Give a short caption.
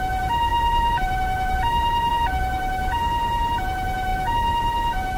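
Japanese ambulance siren sounding its two-tone high-low call.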